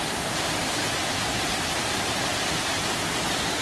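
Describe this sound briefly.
Waterfall cascading down steep rock slabs: a steady, unbroken rush of falling water.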